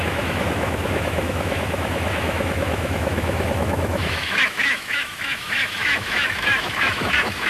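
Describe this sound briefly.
A fishing boat's engine runs with a steady low hum.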